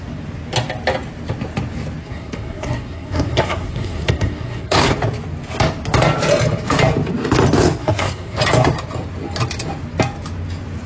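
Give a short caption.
Pressed-steel toy truck being taken apart: scattered light metal clicks and scrapes as its bent tab fasteners are pried.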